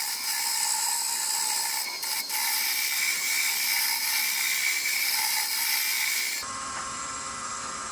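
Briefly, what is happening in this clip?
A turning tool cutting a spinning wood spindle on a Nova lathe: a loud, steady, hissing scrape of shavings peeling off, broken by short gaps where the tool lifts.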